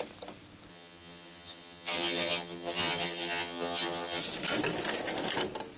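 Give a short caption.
Irregular clicks and rattles of a CD player's plastic loader mechanism being handled and turned over by hand.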